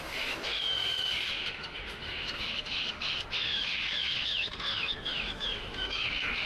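A tern colony screaming: many harsh calls rising and falling over one another, with one longer held call about half a second in.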